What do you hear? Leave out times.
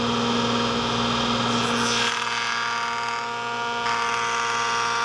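Planer-molder running and cutting as a board feeds through it, a loud steady machine whine with several held tones.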